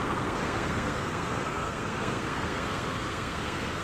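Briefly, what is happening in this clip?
Large waterfall in heavy flow: a steady, loud rush of water pouring over rocks.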